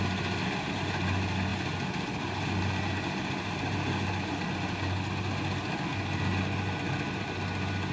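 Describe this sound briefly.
Tracked rice combine harvester running steadily while harvesting: a low diesel engine hum that pulses slightly, under the even noise of the threshing machinery.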